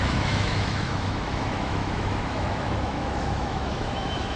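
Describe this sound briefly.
Steady street traffic noise, a constant low rumble of passing vehicles.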